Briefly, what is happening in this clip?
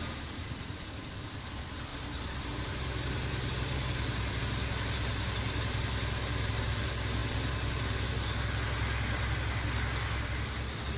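Cat 3406E inline-six diesel of a Freightliner FLD120 semi truck heard from inside the cab while driving, a steady engine drone under road and tyre noise.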